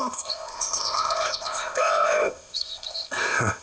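Two drawn-out cries from a bird of prey, each rising and then falling, come at the start and again about two seconds in. Small birds twitter thinly and high in between, and a brief rustle of noise follows near the end.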